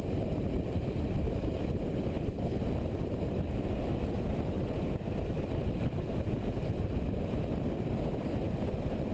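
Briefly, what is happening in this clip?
Steady, muffled rumble of wind and engine noise from a motorcycle cruising along a road.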